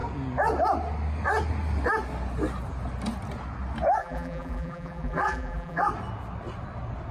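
Young German Shepherd barking over a wall in about nine short, sharp barks, some in quick pairs: territorial barking while patrolling the yard.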